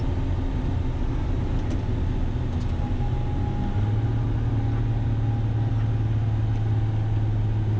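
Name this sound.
truck engine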